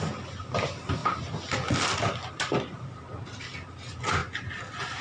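Scattered light knocks, clicks and rustling of a person moving about and handling things, bunched in the first three seconds, with one more knock a little past four seconds.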